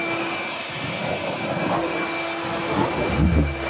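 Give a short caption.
Electric leaf blower running steadily with a constant whine, forcing air into a home-built propane pulsejet.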